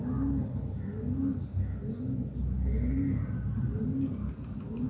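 A bird cooing, a low call repeated about once a second, with fainter higher chirps from other birds.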